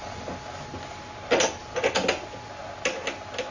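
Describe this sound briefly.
Light metallic clicks and taps, in small clusters, as steel chuck keys are fitted into the jaw-screw sockets of an independent four-jaw lathe chuck, over a faint steady hum.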